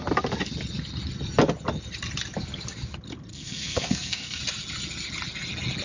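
Fishing reel being cranked, with quick mechanical clicking, as a hooked landlocked salmon is reeled in.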